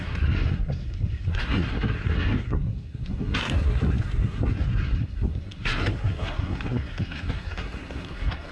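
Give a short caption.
Wind buffeting the microphone of a camera worn by a rider on a mountain bike descending a dirt singletrack, over a steady rumble of the ride.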